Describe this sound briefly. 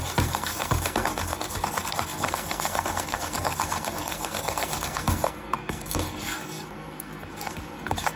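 Silicone spatula stirring a thick, sticky shampoo and baking soda slime in a plastic tub: a rapid run of wet squelching and crackling.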